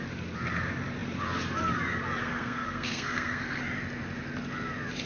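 Birds calling outdoors: a run of short, repeated calls, over a low steady background hum.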